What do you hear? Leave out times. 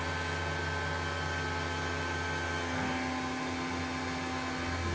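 Grizzly G0704 benchtop mill converted to CNC, milling a part with an end mill under flood coolant.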